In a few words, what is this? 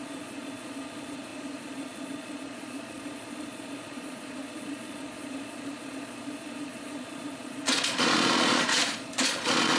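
sewing machine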